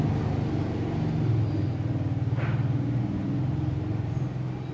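A steady low mechanical rumble, like a motor running, with a brief rising squeak about two and a half seconds in.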